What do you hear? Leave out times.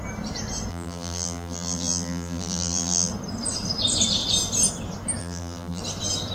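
Birds chirping and singing outdoors, many short overlapping calls throughout.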